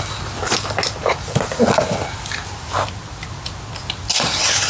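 Cardboard box being handled and set down, with a few light knocks and scrapes, then a short, sharp scrape about four seconds in as a utility knife is drawn across the box's sealing tape.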